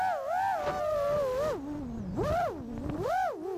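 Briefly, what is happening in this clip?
Five-inch FPV racing quadcopter (Armattan Rooster with Ethix Silk V4 2306 2345KV motors) whining in flight, the pitch swooping up and down with each throttle change. Several times the whine drops low, where the throttle is chopped, before climbing again.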